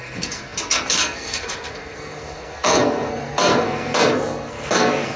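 Light clicks, then four sharp metallic bangs about half a second apart, each with a short ring. This is a latched sheet-metal panel on a small Chinese-made mini excavator being yanked and rattled, and it will not open.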